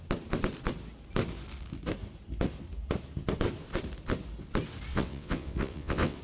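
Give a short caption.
Fireworks going off in a rapid barrage: shells launched from the ground and bursting overhead.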